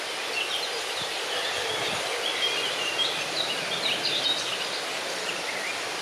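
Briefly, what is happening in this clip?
Outdoor ambience: a steady background hiss with many short, high bird chirps scattered throughout.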